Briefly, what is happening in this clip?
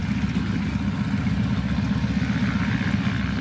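Nanchang PT-6 (CJ-6) trainers' nine-cylinder radial engines running at low taxi power, a steady propeller-driven engine rumble as the aircraft taxi past.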